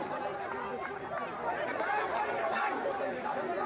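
A crowd of marching protesters, many voices talking and calling out over one another at once.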